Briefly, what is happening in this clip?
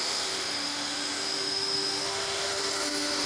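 Align T-Rex 500 radio-controlled helicopter flying, its motor and rotors giving a steady high whine over a lower hum.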